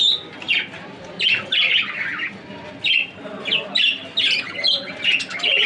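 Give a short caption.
A flock of budgerigars chattering: many short chirps and squawks, overlapping in quick succession.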